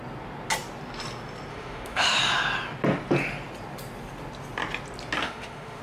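Swallowing from a glass mug, then a breathy exhale about one and a half seconds in, followed by two sharp knocks as the glass mug is set down on the table. Light clicking of wooden chopsticks near the end.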